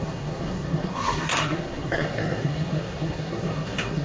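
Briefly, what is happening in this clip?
A plastic bag of rice cakes crinkling as it is handled.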